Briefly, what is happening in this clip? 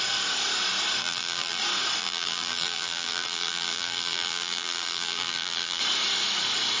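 Double-head, four-knife CNC wood lathe cutting two wooden spindles at high speed: a steady high whine with the rasp of knives taking off wood chips.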